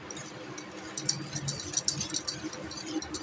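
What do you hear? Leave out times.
Wire whisk clicking against a glass mixing bowl while stirring a thick semolina (rava) and curd batter.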